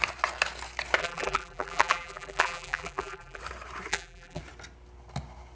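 Plastic blister pack crinkling and its cardboard backing card tearing as a Hot Wheels die-cast car is pried out by hand. The dense crackling stops about four seconds in and gives way to two light taps, the second with a low knock.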